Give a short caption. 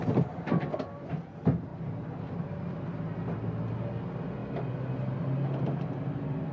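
City bus engine heard from inside the bus while driving.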